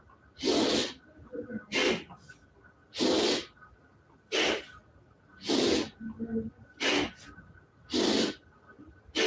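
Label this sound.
breathing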